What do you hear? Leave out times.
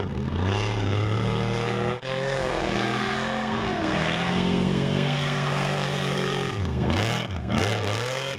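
Off-road trucks' engines revving and running in a run of short clips, with people's voices and shouts over them.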